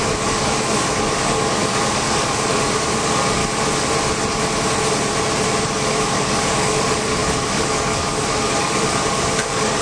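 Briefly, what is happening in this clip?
Steady drone of running industrial machinery.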